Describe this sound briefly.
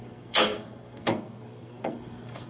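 Locking pliers clamping and twisting a security screw in a microwave's sheet-metal case: a series of sharp metal clicks and scrapes.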